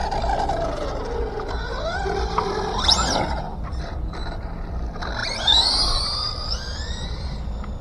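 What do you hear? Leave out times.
Team Associated DR10 RC drag car's electric motor and drivetrain whining, rising and falling in pitch as the car accelerates and slows on passes, running on its newly changed spur and pinion gearing. A steady low wind rumble on the microphone runs underneath.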